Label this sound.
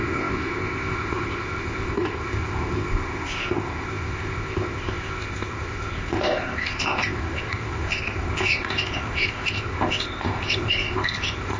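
bird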